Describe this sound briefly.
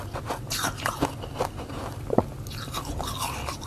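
A mouth crunching and chewing fluffy freezer frost ice close to a clip-on microphone: a quick run of small crisp crunches.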